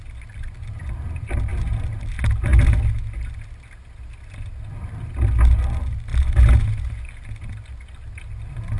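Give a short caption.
Single scull being rowed at a steady, easy rate.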